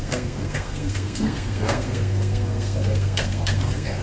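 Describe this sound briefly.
Classroom background while students work.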